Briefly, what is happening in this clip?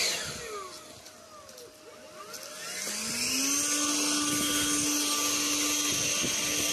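Battery-powered electric garden tool motor running at a steady high speed.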